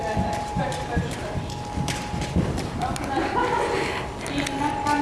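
Hoofbeats of horses walking on an arena surface, a loose series of dull knocks, with indistinct voices talking over them.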